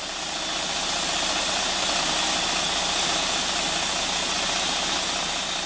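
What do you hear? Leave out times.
Diesel engine of a Mercedes-Benz fire engine idling steadily: a low hum under a broad hiss, with a thin steady high whine. It fades in and fades out.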